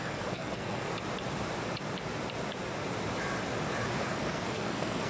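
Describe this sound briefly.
Heavy rain falling steadily, drumming on and streaming off corrugated metal roofing.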